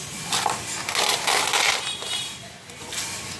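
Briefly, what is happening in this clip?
Hand spreading and pressing soil over kitchen scraps in a compost pot.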